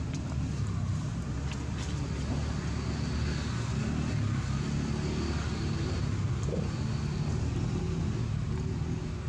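Steady low rumbling outdoor background noise that swells slightly around the middle, with a few faint clicks and a thin high tone for a few seconds.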